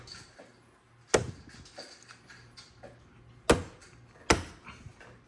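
Sharp plastic clicks and knocks as an EcoFlow Delta Pro Ultra battery-interconnect cable plug is pushed and seated into a battery's port. There are three clicks: one about a second in, then two close together near the end.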